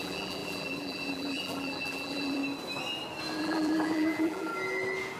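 R160 subway train starting to pull out of the station. Its motors whine in tones that step up in pitch from about two and a half to three and a half seconds in, over a steady rumble and high, steady squealing tones.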